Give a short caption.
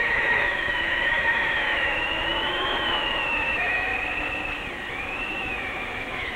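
Mountain wind howling: a steady rush with thin whistling tones that waver slowly up and down.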